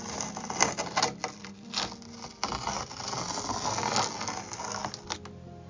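Masking tape being peeled off the edge of an acrylic painting on canvas: a crackly ripping with sharp clicks and snaps, dying down near the end.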